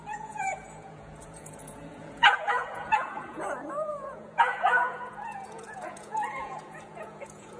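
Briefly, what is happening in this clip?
Small dogs barking and yipping with some whining.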